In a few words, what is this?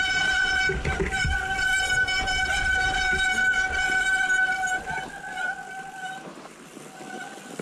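bike brakes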